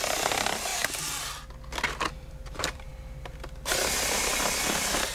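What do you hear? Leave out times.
Stiff clear plastic clamshell packaging being worked open by hand, crackling and crinkling in three long stretches with a few sharp clicks between them.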